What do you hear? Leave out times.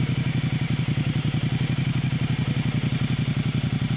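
An engine running steadily at an unchanging speed.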